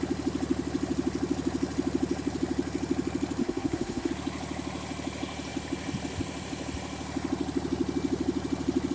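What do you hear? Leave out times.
Cummins ISC 8.3-litre inline-six diesel running on a test stand.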